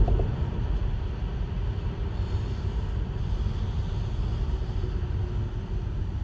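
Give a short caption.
Low rumble of a vehicle on the move at road speed.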